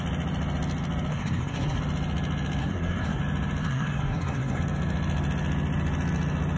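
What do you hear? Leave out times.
Heavy truck's diesel engine running steadily, heard from inside the cab as the truck rolls downhill.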